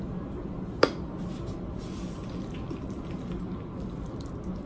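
A fork digging into a glass dish of baked macaroni and cheese: one sharp clink of the fork against the glass about a second in, then faint soft sounds as the cheesy macaroni is worked loose and scooped.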